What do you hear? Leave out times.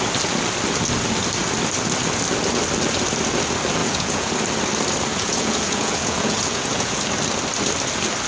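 Heavy rain pelting the water surface of small plastic-basin ponds and the ground around them.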